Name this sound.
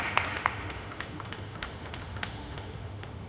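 applause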